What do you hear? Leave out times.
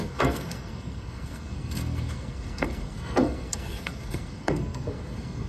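A dozen or so sharp metallic clicks and clunks at irregular intervals.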